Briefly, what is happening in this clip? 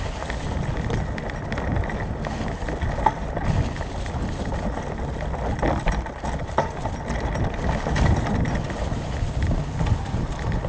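Mountain bike riding a leaf-covered dirt trail, heard from a camera mounted on the bike: a steady rumble of knobby tyres rolling over dry leaves and roots, with frequent knocks and rattles as the bike goes over bumps.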